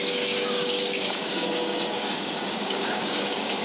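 Oil sizzling in a wok on a gas burner, a steady hiss that slowly fades.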